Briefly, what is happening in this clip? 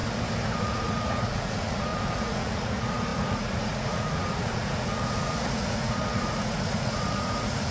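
New Holland CX combine harvester running steadily while threshing maize through a Geringhoff corn header.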